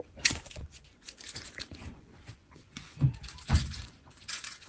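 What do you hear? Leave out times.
Ragamuffin kitten pouncing and scrabbling on a tatami mat while playing with a wand toy: scattered scratches, rustles and soft taps of claws and toy.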